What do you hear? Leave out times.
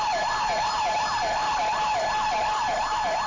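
Fire truck siren sounding a fast up-and-down yelp over a steady high tone while the truck responds to a fire alarm.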